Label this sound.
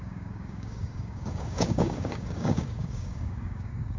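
horse hooves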